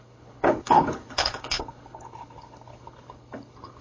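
Glass bottles knocking and clinking sharply four or five times in quick succession. Then beer is poured from a bottle into a glass that already holds soju, a faint uneven trickle, as a soju-and-beer mix is made.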